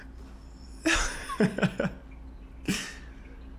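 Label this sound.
voice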